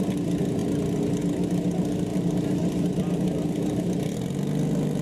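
Portable fire pump's petrol engine running steadily under load, with water splashing from the pump; about four seconds in its pitch drops to a lower, steadier note.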